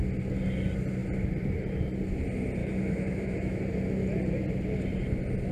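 Fire engine's diesel engine running steadily, a low, even hum while it drives the pump feeding the bumper hose line.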